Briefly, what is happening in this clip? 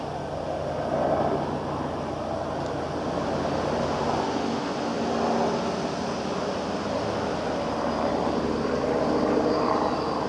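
Helicopter flying overhead.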